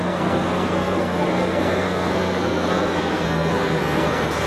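Heavy semi-truck's diesel engine running with a steady low drone at an unchanging pitch under a constant rushing noise.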